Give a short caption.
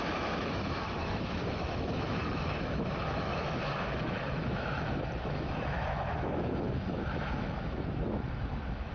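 Airbus A330's Rolls-Royce Trent 700 turbofans spooling up to takeoff power.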